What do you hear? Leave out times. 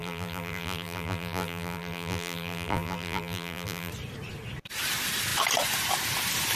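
Ground beef frying in a pan, stirred and scraped with a spatula, with light clicks of the spatula on the pan.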